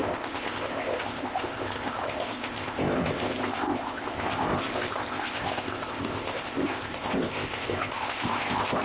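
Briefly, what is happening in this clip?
Small fishing boat at sea: a low steady hum under water and wind noise, with scattered small clicks and knocks.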